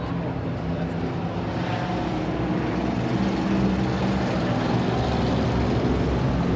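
Engines of several dirt-track street stock cars running at slow caution pace under a yellow flag, a steady low drone that grows a little louder about halfway through.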